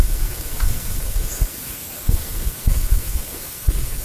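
Handling noise on the workbench: a low, uneven rumble with several dull thumps, dropping away for a moment in the middle.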